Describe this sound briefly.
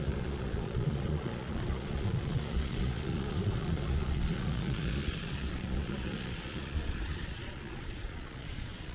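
Wet city street ambience.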